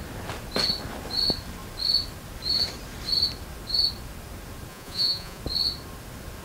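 Cricket chirping: short, high, single-pitched chirps repeating about every two-thirds of a second, with a brief pause about four seconds in.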